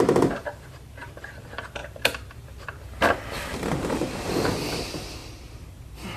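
Bedding rustling as a person stirs and turns over in bed, with two sharp clicks about a second apart, one of them the bedside lamp's switch.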